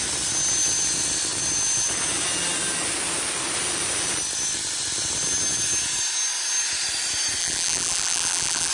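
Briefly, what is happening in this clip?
Electric angle grinder with a cut-off disc starting up with a high steady whine and cutting through a galvanized steel hollow box-section.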